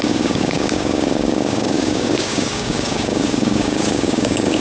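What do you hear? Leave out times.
Black-and-white kitten purring loudly and steadily, close up, with a few sharp clicks.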